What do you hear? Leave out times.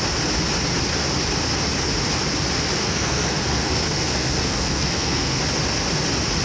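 A large waterfall crashing down close by: a loud, steady rushing of falling water.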